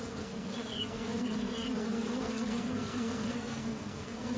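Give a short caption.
Many honey bees buzzing in a steady low hum of wingbeats, swelling louder now and then as single bees fly close past the microphone.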